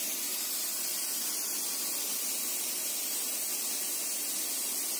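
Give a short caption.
Pressure washer running, its water jet hissing steadily.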